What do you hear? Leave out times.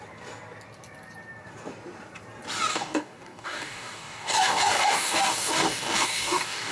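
Corded electric drill boring into wood in three bursts, its motor whine rising and falling in pitch as the trigger is squeezed and the bit loads up.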